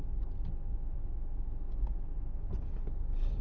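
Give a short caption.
Car cabin noise while creeping in slow traffic on a wet, slushy road: a steady low engine and tyre rumble with a thin steady hum and a few light clicks.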